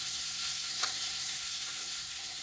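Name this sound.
frying pan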